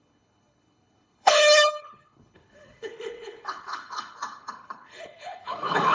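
A handheld canned air horn, fired into a large cone, gives one loud, short blast about one and a half seconds in. Laughter follows and grows louder near the end.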